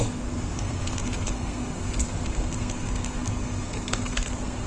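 Computer keyboard keys tapped in a run of short, light clicks, stepping through an on-screen menu, with one louder key press just after the start. A low steady hum runs underneath.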